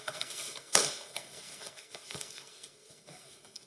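Cardboard shipping box being opened by hand: the flaps rustle and scrape, with one sharp crack about half a second in and a few lighter knocks after it.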